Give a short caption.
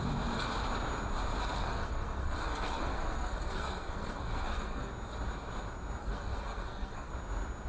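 Steady low rumble of a car's engine and tyres heard from inside the cabin as it creeps along in slow traffic.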